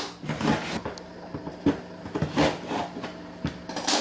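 A cardboard shipping box being handled and its packing tape pulled off: a series of irregular rasps and scrapes, the loudest right at the start.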